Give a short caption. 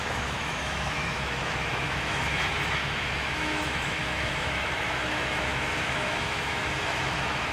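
Yanmar SV100 mini excavator's diesel engine running as it digs, mixed with passing road traffic: a steady wash of noise with a low engine hum.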